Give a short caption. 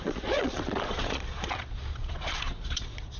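Product packaging being handled and opened.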